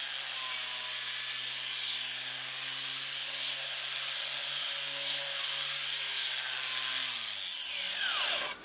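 Angle grinder running with a cup brush pressed against the cooking surface of a seasoned carbon steel skillet: a steady motor whine under a harsh scrubbing hiss, taking the top edge off the seasoning to smooth it. Near the end the motor is let go and spins down with a falling whine.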